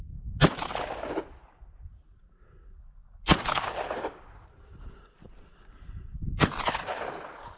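Three shotgun shots about three seconds apart, each followed by a long echoing tail. The hunter is shooting at wild boar.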